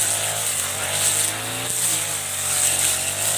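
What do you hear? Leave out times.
Chinese-made Honda-type four-stroke brush cutter running at working speed while its cutting head mows through thick grass and weeds.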